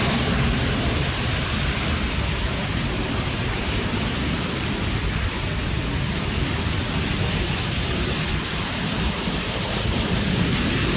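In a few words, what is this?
bus fire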